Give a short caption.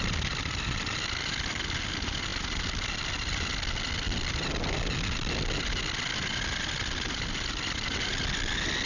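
Whine of the Mini Rock Climber RC crawler's small electric drive motor and gears, rising and falling in pitch with the throttle as it drives, over a low rumble of tyres and wind on tarmac.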